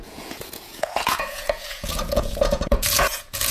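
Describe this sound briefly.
Close-miked food-preparation sounds: a metal pan and utensils knocking and scraping on a wooden chopping board.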